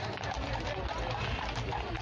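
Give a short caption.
Horses' hooves clip-clopping at a walk on a paved street, with a crowd's voices chattering.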